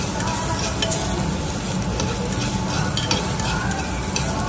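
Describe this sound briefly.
Sliced onion and garlic sizzling in a black ceramic pot on an induction hob while being stirred. The utensils click against the pot now and then.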